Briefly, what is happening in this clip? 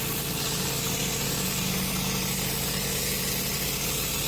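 Pressure washer engine running steadily, with the hiss of water jets from a rotary surface cleaner scrubbing concrete.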